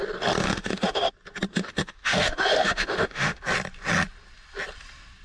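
Irregular knocks, scrapes and splashes of hands handling coral rubble in a bucket of seawater and a plastic basket, dying down near the end.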